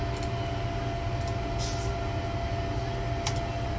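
Steady low machinery hum with a thin, steady whine above it. A few short, soft hissy rustles and one sharp click about three and a half seconds in.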